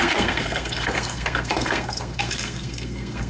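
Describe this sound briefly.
Water splashing and dripping as a hand rummages in a bucket of water, scooping out rock and bio-pellet pieces into a plastic tub.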